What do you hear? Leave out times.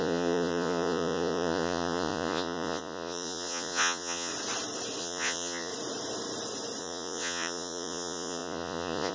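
Komo VR510 Mach 1 CNC router running.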